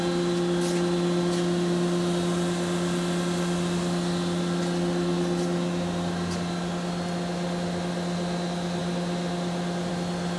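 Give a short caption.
Steady electric motor and pump hum from a running CNC horizontal boring mill and its high-pressure coolant unit.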